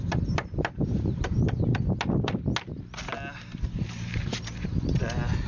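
Hammer striking nails in pallet wood: a run of about nine quick, sharp blows that stops about two and a half seconds in, clinching the nail points that came through flat against the wood.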